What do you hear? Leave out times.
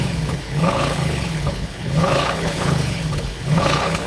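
Audi S5's 4.2-litre V8 idling through its quad exhausts.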